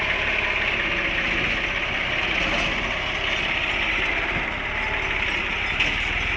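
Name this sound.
tractor engine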